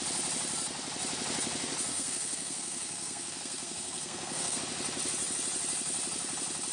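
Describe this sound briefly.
Sawmill machinery running steadily while a saw cuts mahogany.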